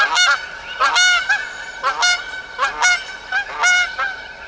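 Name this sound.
goose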